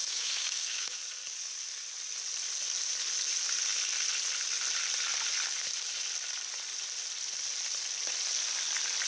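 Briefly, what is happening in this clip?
Whole mackerel frying in hot oil in a wok: a steady sizzling hiss.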